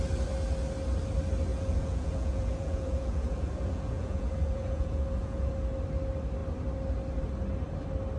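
Steady hum and low rumble of a stationary double-deck commuter train idling at an enclosed station platform, with a steady high whine over the top.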